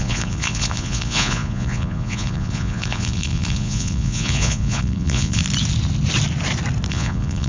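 Foam-bead slime mixed with sand slime, crackling and squishing as hands stretch and knead it, with irregular sharp little crackles and pops.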